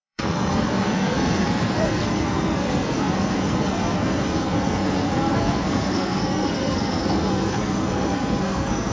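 Steady, unbroken noise of a private jet's engines running on the apron, with a faint steady hum beneath it.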